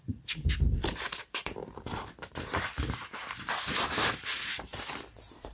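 Pages of a paperback picture book being turned and handled close to the microphone: irregular paper rustling and crinkling with small clicks and a few soft handling bumps.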